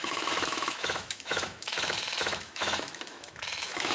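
Airsoft rifles firing repeated bursts on full auto: rapid strings of clicks, about six to seven bursts with short pauses between them.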